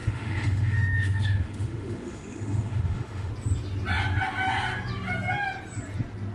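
A rooster crowing once, a long crow of about two seconds beginning about three and a half seconds in.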